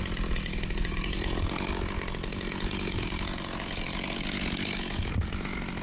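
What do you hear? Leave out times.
Stihl MS 200T two-stroke top-handle chainsaw idling and revved up to cut through sycamore limbs.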